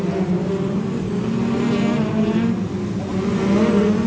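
Several BriSCA F2 stock car engines running together as the cars lap the oval, with a steady drone whose pitch rises and falls as they rev and ease off.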